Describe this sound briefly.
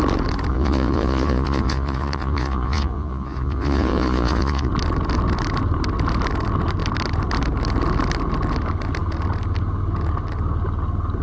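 All-terrain vehicle (quad) engine running steadily as it drives through a shallow river, with water splashing and sloshing under the wheels.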